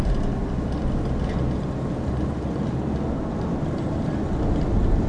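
Aerial ropeway running as a gondola cabin pulls out of the top station: a steady low rumble from the moving haul cable and station machinery.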